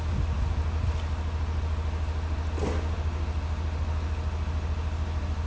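Fire truck's engine running steadily with a deep hum, powering the raised aerial ladder platform. A brief knock sounds about three seconds in.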